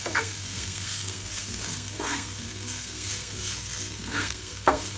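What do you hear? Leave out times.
Chopped ginger, garlic and green chillies sizzling in a little hot oil in a non-stick frying pan as they are sautéed on a medium flame. A wooden spatula stirs them, scraping and tapping against the pan now and then.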